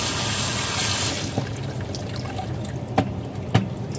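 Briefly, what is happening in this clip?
Tap water runs in a steady stream over live crabs being washed.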